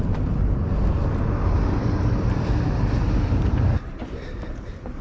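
Loud, steady low outdoor rumble picked up by a body-worn action camera, cutting off abruptly a little over three and a half seconds in to a much quieter street ambience with a few faint ticks.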